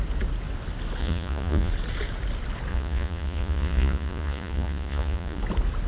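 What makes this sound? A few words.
kayak paddle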